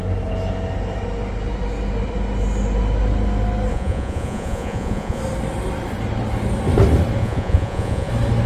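Inside a JR 209-series electric train car powered by MT68 traction motors under GTO-VVVF control, running at moderate speed: a steady rumble of wheels on rail with faint motor tones. A single thump about six and a half seconds in.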